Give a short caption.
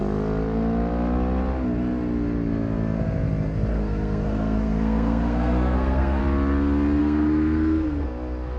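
1993 Suzuki GS500E's air-cooled parallel-twin engine through a Takkoni slip-on exhaust with dB killer, ridden hard: the revs climb and fall back again and again as the rider works the throttle and gears.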